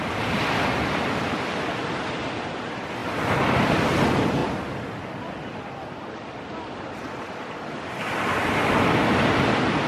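Sea surf breaking and washing in, a steady rush that swells and falls back with each wave, loudest about three and a half seconds in and again from about seven and a half to nine and a half seconds in.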